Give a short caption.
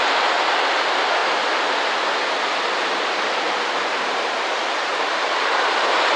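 Ocean waves breaking and washing onto a beach: a steady surf wash.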